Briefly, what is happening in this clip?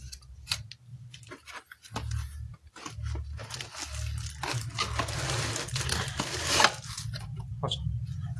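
Packaging being opened by hand and a camping cooking set pulled out: a few scattered taps and clicks.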